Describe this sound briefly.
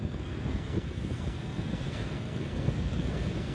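Wind rushing over the microphone while moving along a road in traffic, with engine and tyre noise underneath.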